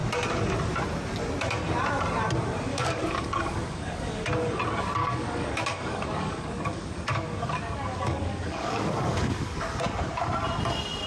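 A long metal stirring rod working through thick nihari in a large steel pot, clinking and knocking against the pot at irregular moments, roughly every second.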